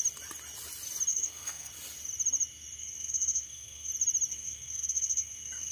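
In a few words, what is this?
insect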